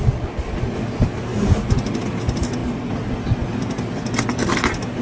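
Hands pressing and rubbing a rubber mold disc in its metal ring: soft handling thumps and rubbing, with a short cluster of sharp clicks about four seconds in.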